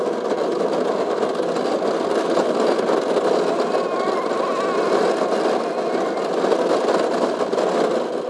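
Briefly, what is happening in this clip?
Go-kart riding along.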